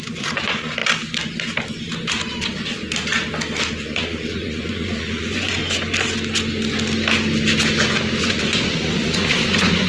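Scissors snipping through paper, a run of short irregular clicks with paper rustling. A steady low hum sits underneath and grows somewhat louder over the second half.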